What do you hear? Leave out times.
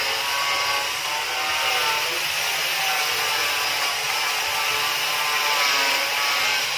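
Handheld electric angle grinder running continuously while sanding the wooden planks of a small boat hull. Its motor pitch wavers up and down as the disc is pressed into and moved along the wood.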